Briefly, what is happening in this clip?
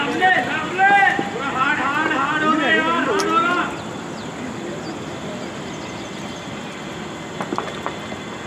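Cricket players' voices calling out across the field in short bursts, heard a few times over a steady background hiss, with a few brief sharp knocks.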